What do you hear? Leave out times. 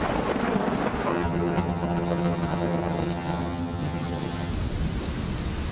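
Thunderstorm: steady rain.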